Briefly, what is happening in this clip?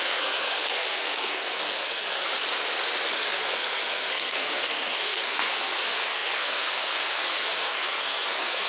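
Shallow creek rushing over rocks and small waterfalls of two to three feet, a steady rush of water.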